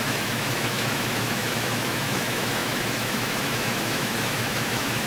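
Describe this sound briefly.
Steady hiss with a faint low hum, unchanging throughout: the background noise of the microphone and room, with no other sound.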